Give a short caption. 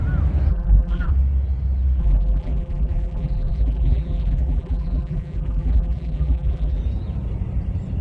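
Outdoor ambience: a steady low rumble with small birds chirping faintly here and there.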